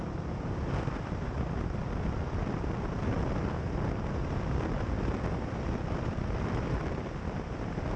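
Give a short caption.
Steady wind rushing over the microphone on a moving motorcycle, with the motorcycle's engine and road noise running underneath.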